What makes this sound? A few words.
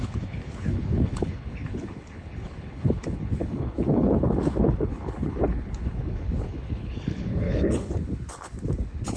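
rock hammer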